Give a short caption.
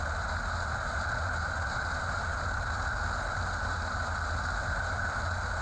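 Semi truck cruising at highway speed: a steady, unchanging drone of engine, tyres and wind, strongest in the deep lows.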